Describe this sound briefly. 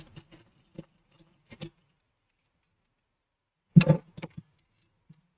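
Scattered sharp clicks and knocks of a metal hard-drive tray and its mounting screws being handled and fastened, in irregular clusters with silent pauses between.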